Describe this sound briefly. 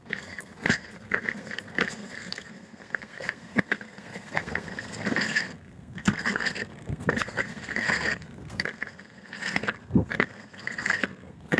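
Salomon skis sliding and scraping over packed snow on a downhill run: an uneven swishing hiss broken by frequent small clicks and knocks.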